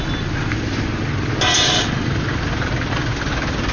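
Street traffic running steadily, with one short, loud burst of noise a little under two seconds in.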